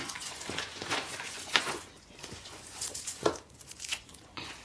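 Foil wrapping on small chocolate eggs crinkling and rustling as it is handled, faint and irregular, with a few sharper crackles.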